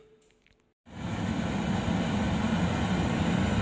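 Riello R40 G10 oil burner running after repair, firing an open flame into the air: a loud, steady noise of blower and flame that starts abruptly about a second in, after near silence.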